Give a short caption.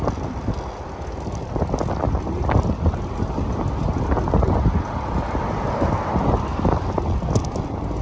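Wind on the microphone and road rumble while riding a bicycle along a street.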